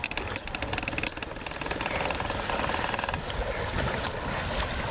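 Paddles splashing and water rushing as a two-person racing canoe is paddled hard past close by, with many short splashy clicks over a steady wash of water noise. A low rumble of wind buffets the microphone underneath.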